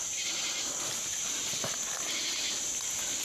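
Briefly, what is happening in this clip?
Steady high-pitched drone of a night insect chorus in the swamp, with a few faint clicks and rustles of the dead pig being handled in the vegetation.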